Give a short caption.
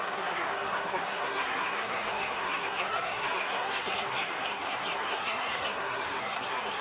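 Birds calling in fast repeated chirping series, over a faint steady drone of diesel locomotives approaching in the distance.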